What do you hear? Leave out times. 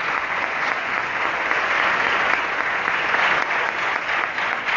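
Theatre audience applauding.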